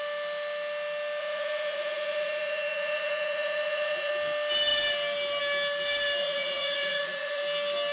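Homemade CNC router milling a LiPo battery plate: a steady high-pitched whine from the spindle and cutter. About five seconds in, the cutting noise grows louder and harsher for a few seconds, then eases near the end.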